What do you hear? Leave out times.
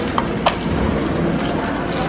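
Several sharp plastic clicks and handling sounds as the parts of a small capsule-toy princess figure are fitted and snapped together.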